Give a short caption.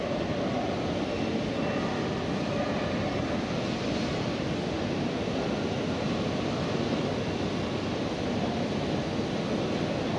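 Busy railway station concourse ambience: crowd chatter and footsteps in a large echoing hall.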